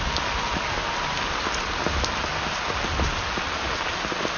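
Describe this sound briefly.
Steady rain falling, a continuous patter.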